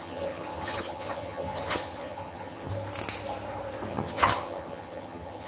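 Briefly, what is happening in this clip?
Clear slime being stretched and squeezed by hand, giving sharp wet pops and clicks as pockets of air in it burst.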